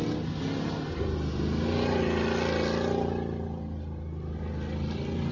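Pickup truck engine revving hard and held at high revs, the pitch wavering up and down, as the 1997 Chevrolet Silverado spins donuts in a dry dirt-and-grass field, its rear tyres churning up dust.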